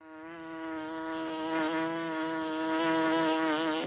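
Honey bee buzzing: one steady, slightly wavering buzz that starts abruptly and grows louder toward the end.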